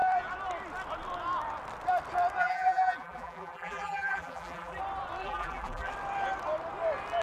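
Loud, high-pitched shouts from several voices on a rugby pitch: long held calls, then a quick string of short repeated calls near the end.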